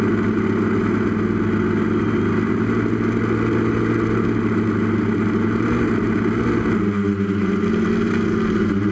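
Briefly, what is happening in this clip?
Brushless motors and propellers of a 6S FPV quadcopter whining steadily as it cruises, heard up close from its onboard camera.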